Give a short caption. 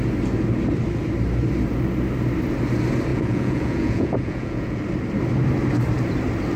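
Steady road and engine noise heard from inside a car's cabin while it drives along a highway at speed: an even, low drone.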